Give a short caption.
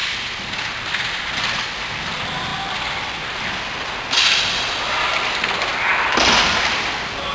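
Roller hockey play: several sharp clacks of sticks and puck.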